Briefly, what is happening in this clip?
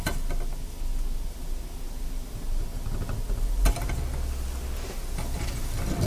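Steel carving knife cutting into a stone seal.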